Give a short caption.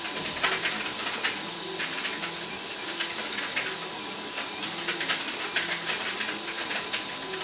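RepRap Huxley 3D printer running a print: its stepper motors whir in short runs of changing pitch as the print head moves, with scattered light clicks.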